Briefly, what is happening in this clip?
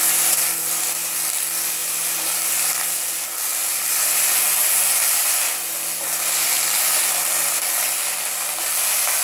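Steamed broccoli florets sizzling as they fry lightly in hot oil in a kadai: a steady hiss, with a low steady hum underneath.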